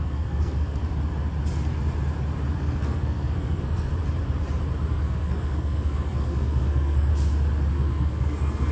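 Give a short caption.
Diesel freight locomotive running steadily with a deep, pulsing drone that swells and fades slightly.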